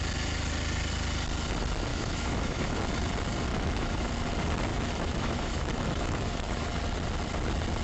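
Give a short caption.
Engine and road noise of a moving vehicle, heard from on board, running steadily at an even pitch.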